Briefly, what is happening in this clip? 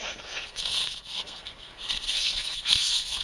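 Cardboard box and packaging insert being handled.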